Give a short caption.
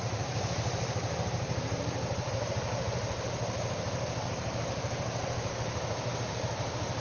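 Water pouring over a small concrete weir into a shallow, rocky stream: a steady rush of falling water.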